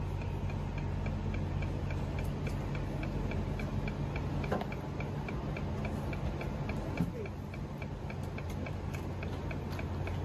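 Steady low hum of a Eurostar train standing at the platform with its doors open, with a fast, regular ticking and a few faint voices.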